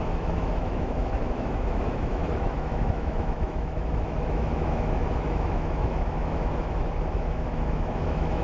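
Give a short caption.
Yamaha Tracer 9 GT's three-cylinder engine running at a steady cruise, mixed with road and wind noise on the camera microphone.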